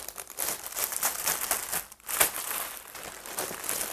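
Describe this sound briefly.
Clear plastic packaging bag crinkling continuously as it is handled and a terry-cloth baby bathrobe is pulled out of it, with one brief pause late on.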